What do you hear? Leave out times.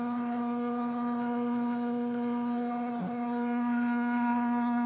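Milling machine running while it machines an aluminium part: a steady, high whine.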